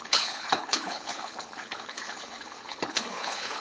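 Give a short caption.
A large pot of soft-cooked onion base gravy being stirred by hand: wet churning and sloshing of the soggy vegetables and liquid, with scattered knocks of the stirring utensil against the metal pot.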